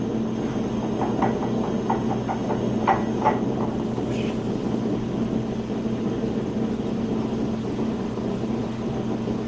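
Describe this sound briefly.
Steady low hum of room noise.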